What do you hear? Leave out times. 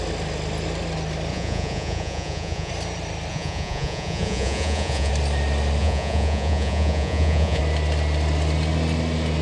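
John Deere tractor's diesel engine running steadily under load while pulling a five-furrow reversible plough through the soil.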